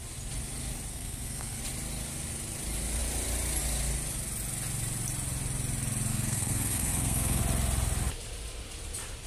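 An engine runs steadily with a low hum that grows louder over several seconds, then cuts off abruptly near the end.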